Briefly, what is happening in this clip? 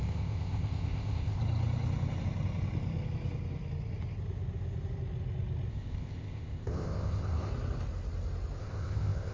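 A John Deere utility tractor's diesel engine running steadily while its front loader handles round hay bales.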